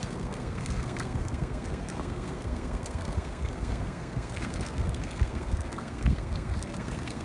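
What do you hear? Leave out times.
Small wind-driven ripples lapping and splashing among sticks and leaves at a pond's edge.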